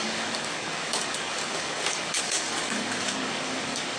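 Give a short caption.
Lego bricks clicking as they are handled and pressed together, in irregular sharp clicks over a quiet background.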